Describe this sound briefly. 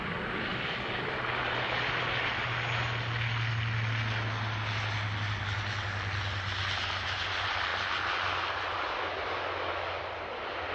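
Bombardier DHC-8-402 Q400 turboprop airliner's engines and propellers.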